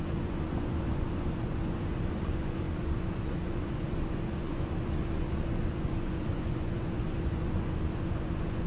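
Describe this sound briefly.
Car driving: steady engine and road rumble.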